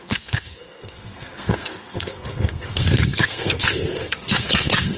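Airsoft gunfire: a quick, irregular string of sharp snaps and cracks, some coming in close pairs and triplets.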